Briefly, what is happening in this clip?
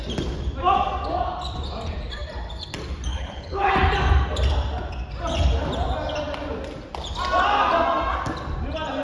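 Players' voices calling out across a large gymnasium hall, mixed with repeated hits of a soft volleyball being passed and struck during a rally.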